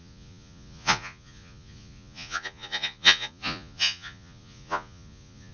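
Light clicks and clinks of a glass water bottle and its stainless steel lid being handled. A single click comes about a second in, then a quick run of clicks about two and a half seconds in as the lid is unscrewed from the glass, and two more single clicks near the end.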